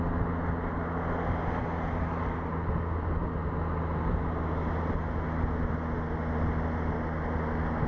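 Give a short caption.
Fiat Abarth 595's 1.4-litre turbocharged four-cylinder exhaust, heard from beside the tailpipe, droning steadily at motorway cruise.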